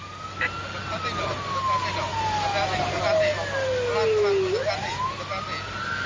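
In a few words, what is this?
siren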